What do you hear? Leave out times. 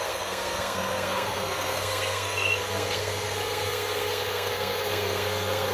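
Kubota DC-60 combine harvester's diesel engine running steadily as the machine travels on its tracks, getting gradually louder as it comes closer.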